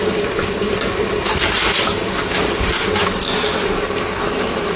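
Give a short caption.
Sauce simmering in an Instant Pot on sauté mode, a faint steady bubbling patter.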